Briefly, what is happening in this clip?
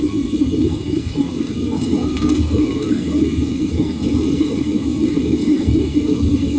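Steady cabin noise of an airliner in flight, heard inside the cabin: jet engines and rushing air make an even low rumble with a fainter hiss above it.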